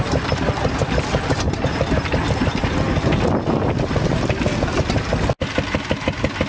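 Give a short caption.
Vintage single-cylinder stationary engines running.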